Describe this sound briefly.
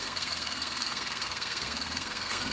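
Cabin sound of a square-bodied Volkswagen Voyage with its AP engine pulling away at low speed.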